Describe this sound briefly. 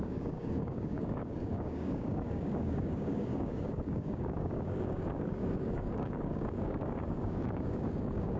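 Steady wind buffeting on the microphone over the running engine and road noise of a Yamaha scooter riding through traffic.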